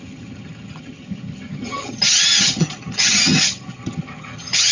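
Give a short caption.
Power drill run in short bursts, drilling screw holes through the thin plastic bottom of a storage box.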